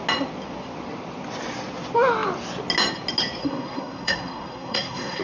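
Forks and spoons clinking against plates as two people eat: several sharp, ringing clinks spaced irregularly, with a brief vocal sound in the middle.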